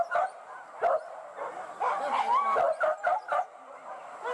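Hunting dogs barking and yelping in short sharp calls, a few at first and then in quicker runs near the end, as they work the hunt for wild boar.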